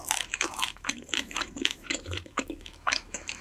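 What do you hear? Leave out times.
Close-up chewing of roast chicken.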